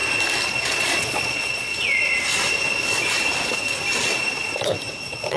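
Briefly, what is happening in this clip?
Outdoor forest ambience: a steady high insect drone.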